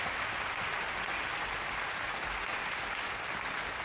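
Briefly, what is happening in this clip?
Large audience applauding.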